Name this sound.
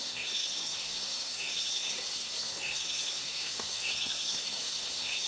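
insects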